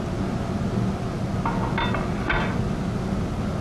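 Light clinks of the heat-resistant insulating beads on a galley range element's flexible cables as they are handled: two small clicks about two seconds in and a sharper one just after, over a steady low hum.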